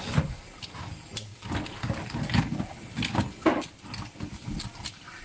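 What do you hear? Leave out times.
Crabs being scrubbed with a brush to clean off mud: irregular scraping and knocking of the shells over a steady hiss.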